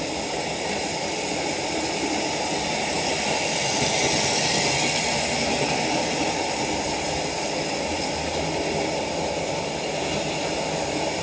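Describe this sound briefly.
Hornby Dublo OO-gauge model diesel locomotives running on the layout: a steady whirr of their electric motors over the rumble of wheels on the rails.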